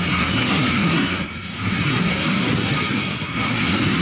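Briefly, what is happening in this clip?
Pertamina fuel tank wagons of a freight train rolling past close by: a steady rumble and rattle of steel wheels on the rails, dipping briefly a couple of times as the wagons go by.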